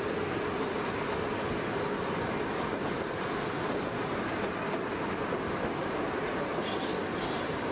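A narrow-gauge passenger train running on 3'6" track, heard from an open carriage window: the steady noise of the carriages' wheels on the rails.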